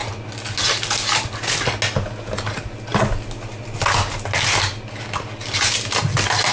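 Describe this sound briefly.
A box of trading cards being opened and its packs handled by hand: an irregular run of light clicks, taps and rustles of cardboard and packaging.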